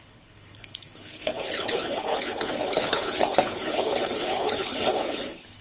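Bubbling sugar syrup stirred in a metal pot with a perforated metal skimmer: a dense bubbling and scraping with small clinks of metal on the pot, starting about one and a half seconds in and dying away near the end. The syrup is cooked to its thread stage.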